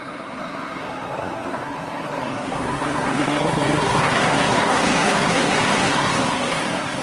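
A motor engine running steadily, its noise swelling to a peak about four and a half seconds in and then easing off.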